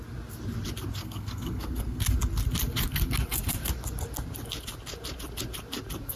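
Guinea pig chewing a celery stalk: quiet, rapid crisp crunches, several a second, loudest from about two to three and a half seconds in.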